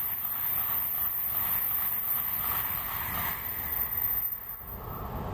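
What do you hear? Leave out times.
N700-series Shinkansen bullet train running through the station at speed.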